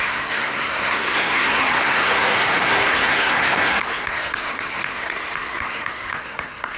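Audience of a roomful of people applauding. The clapping swells to a dense wash in the first few seconds, then thins to scattered single claps that die away near the end.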